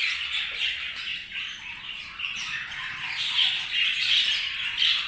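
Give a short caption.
A colony of budgerigars chattering and warbling together without pause, many small calls overlapping.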